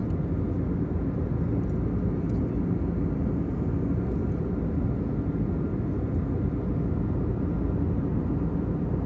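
Steady low roar of an airliner cabin in cruising flight: engine and airflow noise heard from a window seat, even and unbroken.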